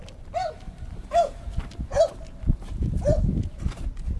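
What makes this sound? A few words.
dog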